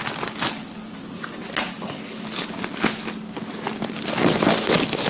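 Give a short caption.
Clear plastic shrink wrap crinkling and tearing as it is pulled off a cardboard graphics-card box, in irregular bursts.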